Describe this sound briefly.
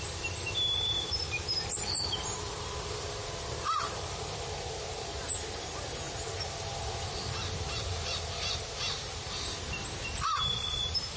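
Birds calling.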